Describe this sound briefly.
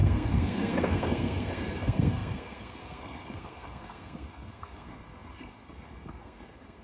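CP locomotive-hauled passenger train rolling close past, its steel wheels rumbling and clicking over the rail joints.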